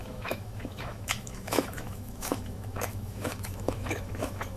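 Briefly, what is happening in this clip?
Close-miked chewing of hand-fed mouthfuls of fried rice and butter chicken: many short wet mouth clicks and crunches of biting and chewing, over a steady low hum.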